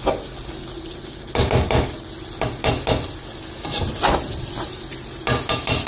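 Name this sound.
stirring pot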